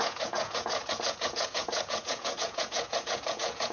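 Raw potato being grated by hand on a plastic-framed grater over a cloth: quick, even rasping strokes, about eight a second.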